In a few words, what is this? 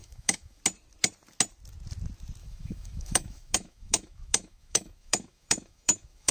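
knocking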